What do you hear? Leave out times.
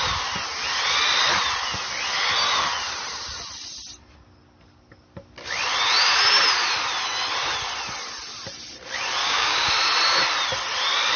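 Corded electric drill boring holes in a plastic jug, run in short trigger bursts in which the motor's pitch rises and falls with each squeeze.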